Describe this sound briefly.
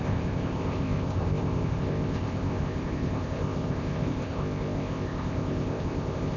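Combine harvester running steadily while cutting and threshing soybeans, heard from inside the cab: a constant engine and machinery drone with a strong low hum.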